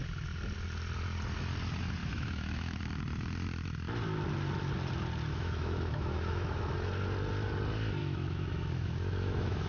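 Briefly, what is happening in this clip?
Motorcycle engines running: first a steady drone.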